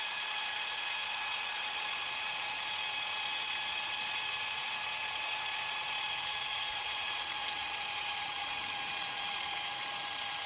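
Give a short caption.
Ryobi cordless impact driver's motor spinning with no load, a steady, even whine, while water sprays over the tool and its uncovered battery board with a constant hiss.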